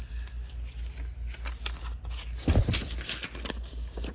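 Clear plastic packaging bag crinkling and rustling as it is handled, in a run of short crackles, with a louder low bump about three seconds in. A steady low pulsing hum runs underneath.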